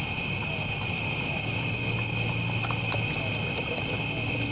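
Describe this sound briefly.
Steady chorus of night insects, crickets and the like, a continuous high-pitched trilling at several pitches at once that never lets up. A few faint clicks sound now and then.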